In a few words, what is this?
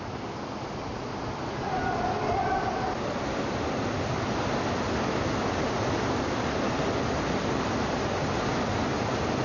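waterfall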